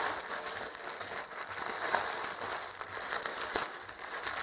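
Plastic postal mailer bag crinkling and rustling as hands open it and pull out a toy in a clear plastic wrapper, with many small crackles throughout.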